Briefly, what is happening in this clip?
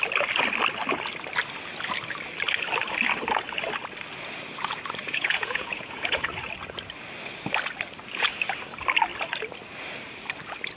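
Kayak paddle strokes in calm water.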